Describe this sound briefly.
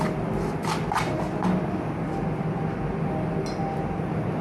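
Steel spoon stirring a flour mixture in a steel plate: irregular clinks and scrapes of metal on metal, coming in bursts with short lulls between.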